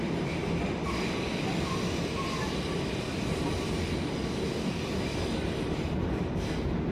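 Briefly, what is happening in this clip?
Inside an R46 New York subway car running at speed through a tunnel: a steady, loud rumble of wheels on rail and the car's running gear.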